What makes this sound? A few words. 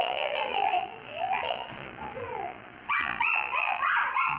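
child laughing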